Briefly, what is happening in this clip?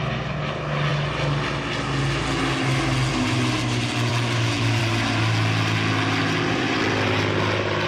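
Propeller aircraft flying past with a steady engine drone, its tone swirling and shifting as it passes overhead.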